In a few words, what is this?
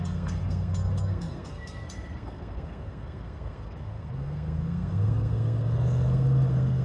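locomotive engine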